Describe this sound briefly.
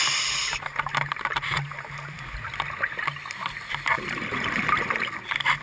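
Scuba regulator breathing heard underwater.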